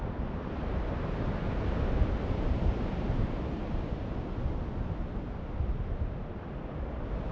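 Steady rushing noise of sea surf and wind, with wind buffeting the microphone in irregular low gusts.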